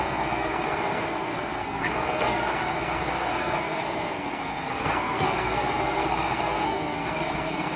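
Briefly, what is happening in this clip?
Massey Ferguson 385 tractor's four-cylinder diesel engine running under load as it pulls a loaded soil trolley through deep sand.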